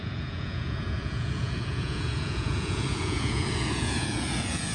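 Boeing 737 jet airliner's CFM56 turbofan engines at approach power as it flies in low on final approach, growing louder as it closes in. A whining engine tone begins to fall in pitch in the second half as the plane comes overhead.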